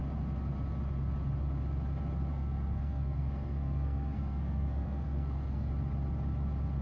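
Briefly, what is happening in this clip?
BMC Condor bus engine with a blown exhaust, heard from inside the passenger saloon while the bus is under way.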